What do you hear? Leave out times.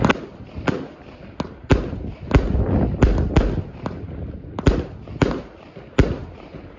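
A 200-shot compound fireworks battery firing shot after shot.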